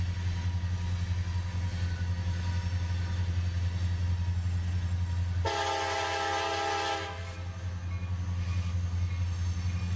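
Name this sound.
train horn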